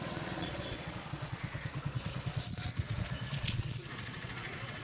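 A small engine running steadily with a rapid, even low pulse, starting abruptly. A high, thin whistling tone sounds briefly near the middle.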